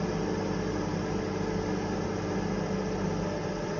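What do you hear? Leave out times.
Steady engine drone from the heavy machinery on a river excavation work boat carrying a Hitachi EX1100-based excavator, heard across the water.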